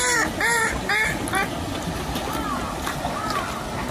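Mallard duck quacking: four loud quacks in quick succession, each shorter than the last, followed by a few fainter quacks.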